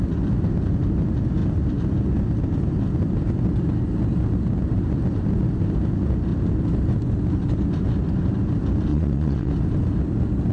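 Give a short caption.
Airbus A330-300's Rolls-Royce Trent 700 engines at takeoff thrust, a loud, steady, deep rumble as heard inside the passenger cabin.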